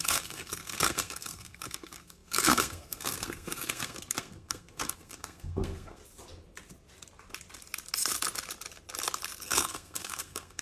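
Plastic cello-pack wrappers of trading cards being torn open and crinkled in the hands: an irregular run of crackles and rips.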